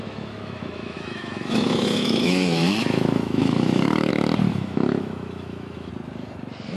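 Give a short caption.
Dirt bike engines, a Suzuki RM100 and a DR-Z125, revving up and down as the bikes ride past.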